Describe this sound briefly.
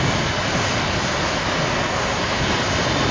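Airbus A330 airliner's twin jet engines running at taxi power as it taxis close by.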